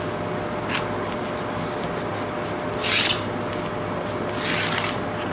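Pencil scratching short marking strokes on an oak board: a few brief scratchy strokes, the loudest a little after the middle, over a steady background hum.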